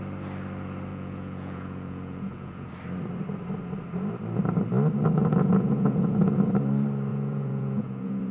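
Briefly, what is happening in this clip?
BMW G80 M3's twin-turbo inline-six through its stock exhaust with the valves opened, cruising at part throttle.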